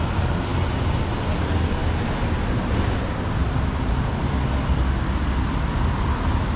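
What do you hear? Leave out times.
City street traffic noise with wind buffeting the microphone, a dense rumble with no clear voices.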